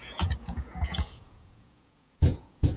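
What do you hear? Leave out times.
Computer mouse clicked several times in irregular short bursts, with soft breaths between the clicks.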